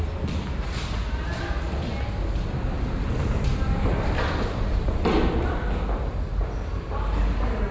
Aarau, Townhall, Schweiz - Rathaus
The automatic door of the townhall, a dialogue inside, silence.